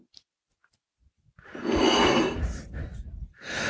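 A man's audible sigh close to the microphone, starting a little under two seconds in and lasting about a second, followed near the end by a short, quieter breath in.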